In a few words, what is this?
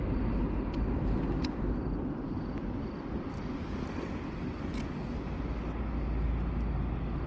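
outdoor ambience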